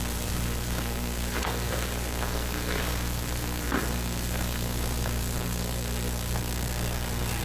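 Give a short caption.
Cardboard box flap being opened and a nylon stuff sack lifted out of the box: a few brief clicks and scrapes.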